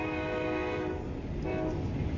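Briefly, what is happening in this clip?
Freight train rolling past close by, a steady rumble of wheels on rail. Over it a diesel locomotive horn sounds a series of blasts, mostly long with a few short ones.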